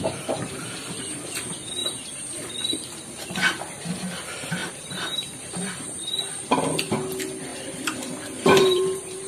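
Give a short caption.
Close-up eating sounds: chewing and fingers squishing and scooping rice on a steel plate, heard as scattered small clicks and taps. Small birds chirp repeatedly in the background over a steady high-pitched trill.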